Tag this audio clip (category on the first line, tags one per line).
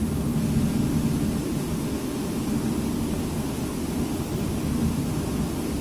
Soundscapes > Nature
weather-data
artistic-intervention
field-recording
modified-soundscape
Dendrophone
raspberry-pi
soundscape
natural-soundscape
alice-holt-forest
nature
phenological-recording
data-to-sound
sound-installation